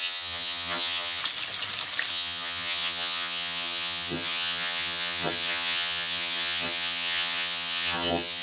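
Sliced onions and green chillies sizzling steadily in hot oil in an aluminium kadai, with a perforated steel ladle stirring them and clicking against the pan here and there.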